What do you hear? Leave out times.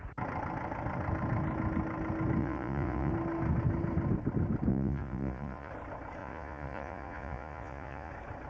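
Bukh tractor engine running steadily as it pulls a Fiona seed drill while sowing.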